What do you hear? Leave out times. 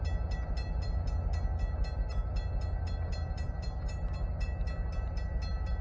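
EMD GP38 diesel-electric locomotive.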